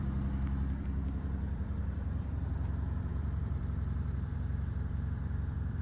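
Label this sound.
diesel generator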